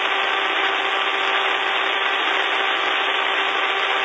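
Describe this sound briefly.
Steady aircraft engine noise with a constant hum of several steady tones, heard through the aircrew's intercom and radio, which cut off the low end and the highs.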